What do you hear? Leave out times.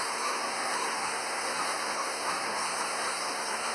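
Small waterfall: water tumbling steadily over rocks in a continuous even rush.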